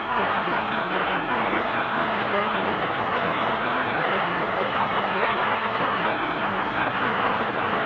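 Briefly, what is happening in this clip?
Lumber lug loader and chain transfer conveyors running, giving a steady, even mechanical noise as boards are carried along and loaded one at a time.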